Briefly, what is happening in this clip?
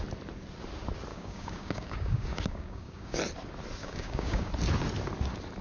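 A hollow plastic pigeon decoy being handled and fitted onto its plastic stake: scattered sharp clicks and knocks of plastic on plastic. Clothing rustles and footsteps on soft soil run under them.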